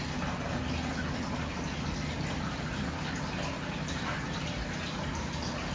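Steady rushing noise, even and unbroken, with faint scattered ticks.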